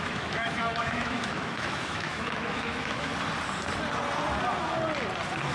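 Indoor ice hockey rink during play: skates scraping and sticks and puck clicking on the ice over a steady rink hum, with indistinct spectator voices calling out about half a second in and again near the end.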